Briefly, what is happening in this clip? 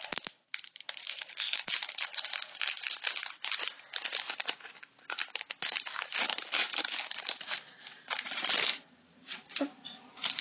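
Foil wrapper of a Pokémon trading card booster pack being torn open and crinkled by hand.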